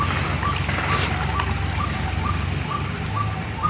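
Pangas catfish (pangasius) splashing and churning at the pond surface as they feed. Over the splashing, a bird repeats a short chirp about twice a second.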